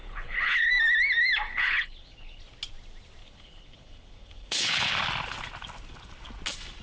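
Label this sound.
coyote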